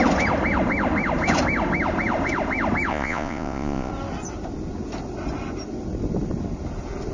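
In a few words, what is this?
backhoe loader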